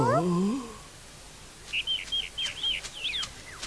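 A short, drawn-out voiced sound with a sliding pitch that trails off within the first second. Then, from about two seconds in, a quick run of about eight short, high chirps like a small bird's.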